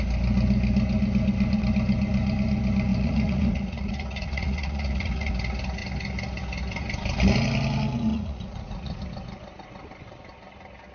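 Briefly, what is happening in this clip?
1972 GMC C15 pickup's engine catching and running.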